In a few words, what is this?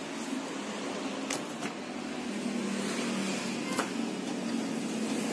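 motor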